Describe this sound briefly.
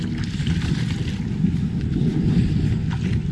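Steady low rumbling noise of wind buffeting the microphone, with fainter hissing above it that comes and goes.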